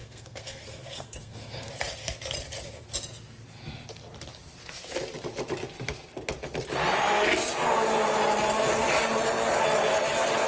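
Clinks and knocks of jars and utensils handled on a stainless-steel counter. About six and a half seconds in, a hand-held immersion blender starts and runs steadily, puréeing the mango-coconut dessert base.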